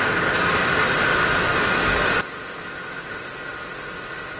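Milling machine running, its end mill cutting a carbon brush blank to size: a loud, steady noise that drops sharply in level about two and a half seconds in and runs on quieter.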